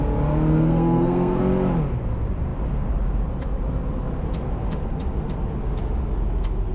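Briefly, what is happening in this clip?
Interior sound of a lowered Mazda Miata's four-cylinder engine and road noise while driving.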